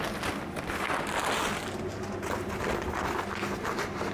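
Plastic packaging bag crinkling and rustling in irregular bursts as a new part is unwrapped from it by hand.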